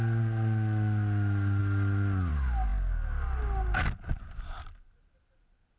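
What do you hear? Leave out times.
Electric motor and propeller of an RC flying wing, heard from an onboard camera as a loud, steady hum whose pitch falls, holds, rises and falls again with the throttle.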